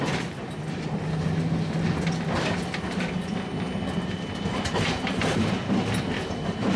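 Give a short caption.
Electric streetcar running, heard from the driver's cab.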